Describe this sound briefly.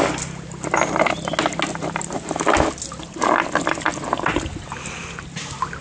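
Nylon cast net rustling and crackling in irregular bursts as it is handled and fish are picked out of the mesh on the raft, with small wet pattering and tapping.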